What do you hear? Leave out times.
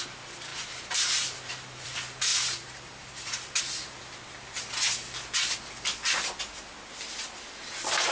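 Magazine pages being leafed through.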